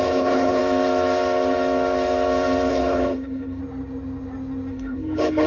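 Train horn blowing one long, steady blast, several notes sounding together. It cuts off about three seconds in, leaving a low steady hum.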